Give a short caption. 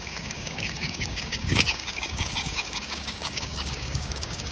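Chihuahuas panting as they walk on leashes.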